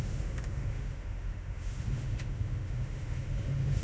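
Semi truck's diesel engine idling, heard inside the cab as a steady low rumble, with a couple of faint ticks.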